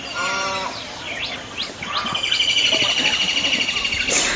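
Outdoor animal ambience: a short bleat-like call about half a second in, scattered chirping bird calls, and a steady pulsing high trill from about two to four seconds in.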